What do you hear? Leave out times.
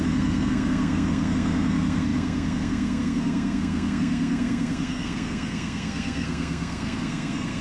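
Diesel engine of a mobile crane running steadily.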